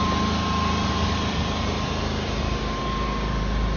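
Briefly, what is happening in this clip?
1995 Honda Acty truck's small three-cylinder engine idling steadily.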